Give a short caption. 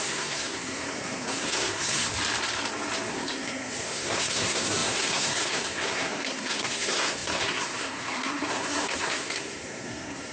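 Upright vacuum cleaner running over carpet, sucking up scattered small debris that crunches, clicks and rattles up into the dust bin. The rattling comes in busier spells over a steady motor hum.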